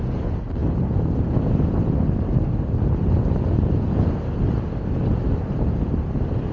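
Car on the move: a steady low rumble of road and engine noise.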